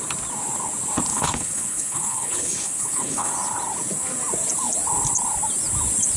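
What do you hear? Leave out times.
Waterhole bush ambience.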